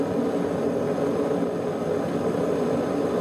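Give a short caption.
Propane furnace burner running with a steady, even rushing noise while aluminium cans are melted.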